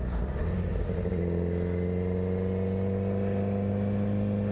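Motorcycle engine under way. It is unsettled through a gear change in the first second or so, then pulls steadily in gear, its pitch slowly rising.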